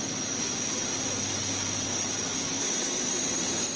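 Military fast boat running at speed: steady engine noise mixed with rushing water and wind, with a constant high whine over it.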